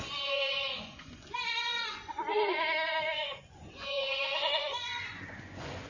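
Gujri goats bleating: about five bleats in a row, each with a quavering pitch.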